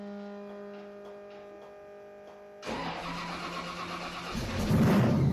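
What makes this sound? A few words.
car engine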